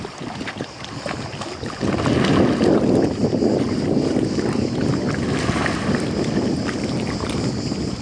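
Small sea waves lapping and sloshing against a stone quay, louder from about one and a half seconds in, over a faint steady high-pitched hiss.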